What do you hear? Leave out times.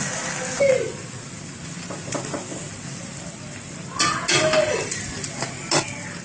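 Egg-dipped bread frying in vegetable oil in a frying pan, sizzling steadily.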